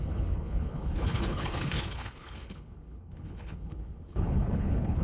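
Change machine paying out coins: a dense metallic clatter of coins dropping into the dispensing tray about a second in, lasting a second and a half, followed by a few softer clinks as they are scooped out by hand.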